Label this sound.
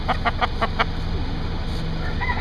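chicken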